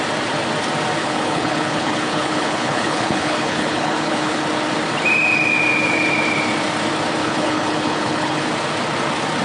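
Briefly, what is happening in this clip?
Standing KTR 8000 series diesel railcar idling, a steady engine hum with a low drone.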